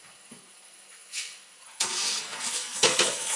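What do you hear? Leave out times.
Dishes and bowls clattering and scraping in a kitchen cabinet as a stainless steel mixing bowl is taken out, after a few soft knocks.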